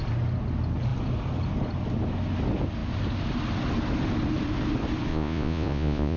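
A Sea Ray Sundancer 370 motor cruiser's engines droning steadily under way, with wind buffeting the microphone.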